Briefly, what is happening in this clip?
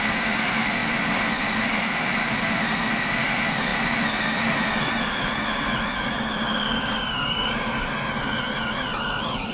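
Philips food processor motor running steadily, its blade grinding medjool dates into hazelnut butter as they are dropped in through the feed tube.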